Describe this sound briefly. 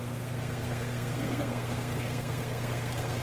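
Steady low hum of a kitchen exhaust fan over a stove where a dosa is cooking in an oiled pan.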